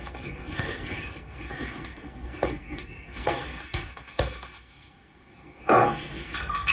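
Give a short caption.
Edwin Jagger 3one6 safety razor with a Tatara blade scraping through lathered stubble in short strokes on the with-the-grain pass, with scattered sharp clicks.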